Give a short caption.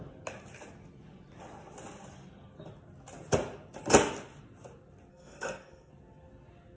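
Plastic cling film crackling and rustling as a sheet is pulled off the roll and handled, in a handful of short sharp crackles.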